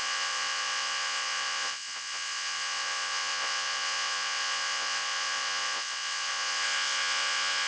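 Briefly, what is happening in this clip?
Stick (shielded metal arc) welding: the rod electrode's arc gives a steady crackling hiss as a repair plate is welded onto a skidder's grapple clamp.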